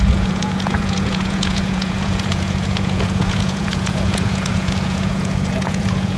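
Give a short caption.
A burning wooden shed crackling, with scattered sharp pops over a steady low hum.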